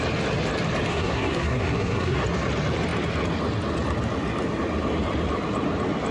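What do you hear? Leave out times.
Model trains running on a layout.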